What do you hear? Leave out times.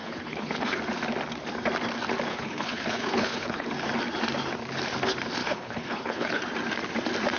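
Segway Ninebot Max G2 electric scooter riding on a paved path: a steady rush of tyre noise on asphalt with frequent small clicks and rattles, and a faint low hum.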